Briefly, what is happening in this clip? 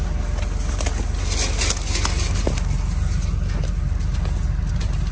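Digging at a buried building door.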